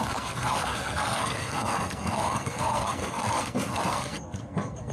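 Potter's wheel turning under a large clay pot as the potter smooths and trims its rim with hands and a wooden tool, with a soft rhythmic beat about twice a second. The hiss drops away near the end.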